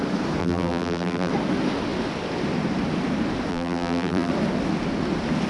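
Whitewater river rapids rushing around an inflatable raft: a steady, even rush of churning water, with wind buffeting the microphone.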